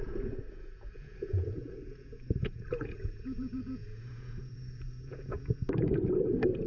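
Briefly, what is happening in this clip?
Splashing at the sea surface.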